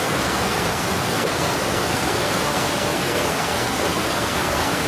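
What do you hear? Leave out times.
Waterfall: a steady, unbroken rush of falling water that holds an even level throughout.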